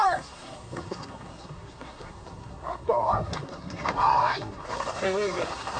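Short shouts and exclamations from several people over a steady, low wash of noise, most likely water sloshing.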